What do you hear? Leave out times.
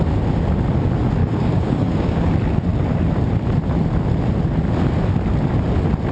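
Radio-controlled model airplane in flight: heavy wind rush on the microphone, with the motor and propeller droning underneath, their pitch stepping up and down with the throttle.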